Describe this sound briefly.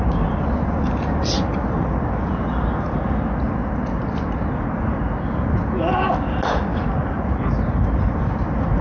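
Steady, faint outdoor ambience of a cricket field.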